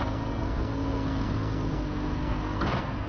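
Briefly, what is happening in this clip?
Backhoe loader's diesel engine running steadily under working load.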